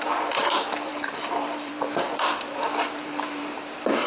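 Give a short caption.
Close-up eating sounds of fried barbecue ribs.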